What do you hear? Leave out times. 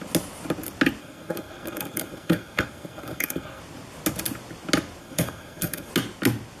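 Lock pick raking and lifting the pins of a spooled brass pin-tumbler lock held under a tension wrench.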